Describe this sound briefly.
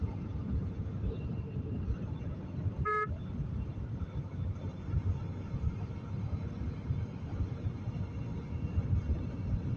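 Wind rushing and buffeting over a motorcycle at highway speed, mixed with road noise.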